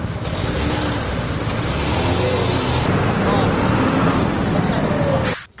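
City street traffic noise: cars and a minivan driving along a busy road, a steady noise that cuts off suddenly near the end.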